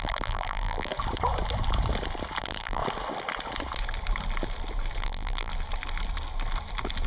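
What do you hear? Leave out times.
Water sloshing, splashing and gurgling close to the microphone. There are many small splashes and drips.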